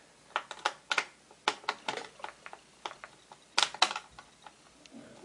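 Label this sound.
screwdriver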